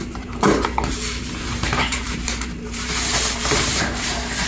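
A foam model-airplane fuselage is handled and turned over by hand. There is one sharp knock about half a second in, then faint rubbing and rustling of hands on the foam, growing a little louder near the end.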